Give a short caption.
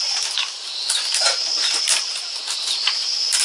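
Split bamboo strips clicking and rustling as they are handled and laid out on a woven bamboo mat.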